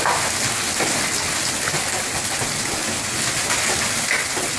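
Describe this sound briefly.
Heavy rain mixed with hail: a steady, dense hiss of the downpour with many scattered sharp ticks of hailstones striking the pavement and nearby surfaces.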